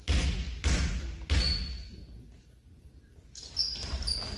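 A basketball bounced three times on a hardwood gym floor: a free-throw shooter's dribbles at the line before the shot. Near the end come short high sneaker squeaks as players move for the rebound.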